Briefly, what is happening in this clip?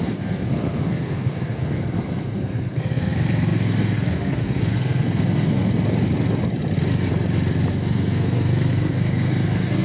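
Motorcycle engine running steadily while riding, with wind and road noise over the microphone.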